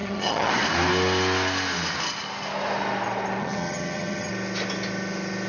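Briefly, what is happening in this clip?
Fly ash brick making machine running.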